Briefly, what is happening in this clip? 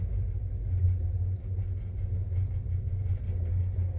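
Steady low rumble and hum of a running train, heard inside its toilet cubicle.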